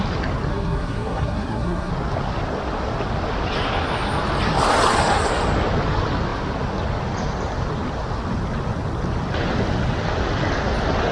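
Small waves washing over the rocky shallows at the shoreline, with steady wind on the microphone; one wave comes in louder about four and a half seconds in.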